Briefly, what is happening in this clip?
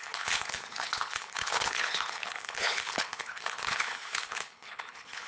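Plastic wrapper of a Peeps marshmallow-candy package crinkling and tearing as it is opened and handled.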